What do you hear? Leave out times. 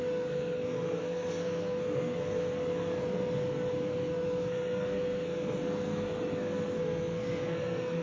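Steady machinery drone with a constant whine, from an overhead crane and the workshop machinery running as a locomotive diesel engine is lowered.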